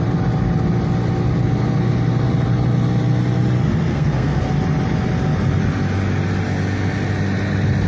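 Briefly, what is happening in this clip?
A car's engine and tyre noise heard from inside while driving at speed.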